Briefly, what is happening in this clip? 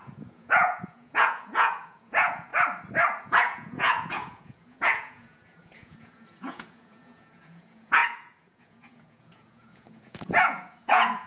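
Maltese dogs barking over and over, sharp short barks that come singly, in pairs and in quick runs.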